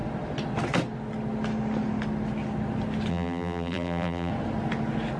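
Makeup being handled: one sharp click about a second in and a few lighter taps, over a steady low hum.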